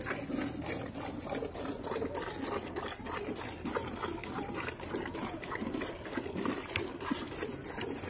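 Milk squirting into a pail in a run of short streams as a cow is milked by hand, with one sharper click late on.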